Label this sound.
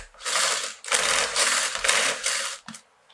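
food chopper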